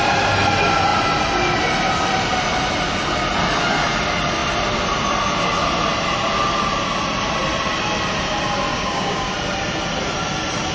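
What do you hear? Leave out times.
Sydney CityRail double-deck electric train running past close by: a steady rumble of wheels on track with a whine that slowly falls in pitch, fading away as the last carriages go by.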